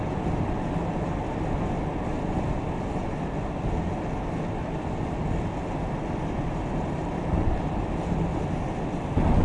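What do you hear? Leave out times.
Steady low road and engine rumble heard from inside a vehicle moving at highway speed.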